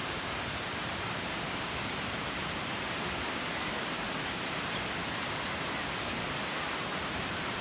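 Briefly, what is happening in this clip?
Pacific Ocean surf breaking and washing in as a steady, unbroken rush of noise.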